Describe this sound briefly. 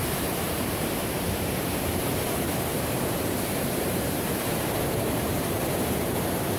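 Ocean surf washing onto a shore in a continuous rush, gently rising and falling in loudness.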